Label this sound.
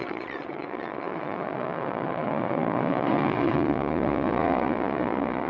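car engine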